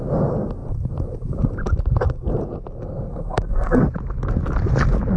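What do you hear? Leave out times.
Whitewater foam churning and splashing against an action camera held just above the water: a heavy, constant rumble broken by many sharp splashes.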